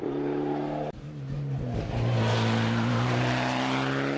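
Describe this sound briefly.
Volkswagen Polo rally car's engine revving hard and climbing in pitch through gear changes as it drives past.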